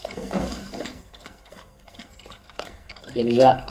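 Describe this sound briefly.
A dog lapping milk from a bowl: a run of quick, irregular wet laps and clicks.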